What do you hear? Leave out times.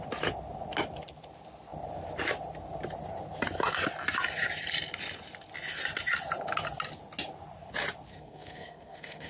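Close-up handling noises of thick slime and plastic: sticky slime sheets peeling and crackling, with scattered sharp clicks and taps of small plastic pieces and containers. A faint steady high whine runs underneath.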